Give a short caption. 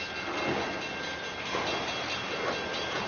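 Freight train autorack cars rolling past on the rails as the train pulls into the yard. The wheels make a continuous rumbling noise that swells and fades, with steady high-pitched ringing tones running through it.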